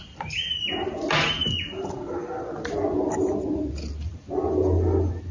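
Handling noise as a cut-open FRAM oil filter is taken apart by gloved hands: the top comes off the steel can and the paper cartridge is pulled out. There is a sharp click about a second in and a few short squeaks.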